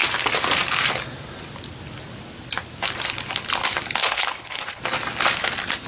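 Plastic bag and paper packaging crinkling as they are handled, with a lull of about a second and a half near the start, then a run of sharp crackles.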